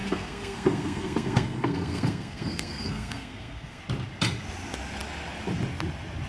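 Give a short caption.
Refuse truck (Mercedes Econic with a Geesink Norba MF300 body) running with its diesel engine while the rear bin lifters hydraulically raise and tip wheelie bins.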